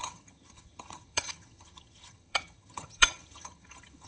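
A spoon stirring boiled kachalu pieces with tamarind and green herb paste in a glass bowl: soft wet mixing broken by sharp clinks of the spoon against the glass every second or so, the loudest about three seconds in.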